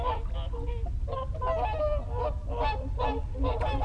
whooper swan soundscape ... folly pond ... dummy head with luhd in ear binaural mics to olympus ls 14 ... bird calls from ... mute swan ... canada geese ... mallard ... oystercatcher ... wigeon ... shoveler ... snipe ... teal ... jackdaw ... redshank ... barnacle geese flock fly over at 23 mins ... ish ... compare with sass recording made almost the same time in the scottish water hide some 100m+ away ... time edited extended unattended recording ...
31 January 2022, ~17:00